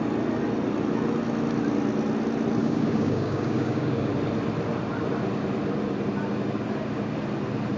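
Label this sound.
boat engine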